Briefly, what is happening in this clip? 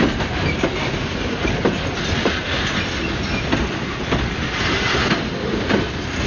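Freight train of covered hopper cars and boxcars rolling past, a steady rumble with wheels clicking over rail joints and a few brief wheel squeals.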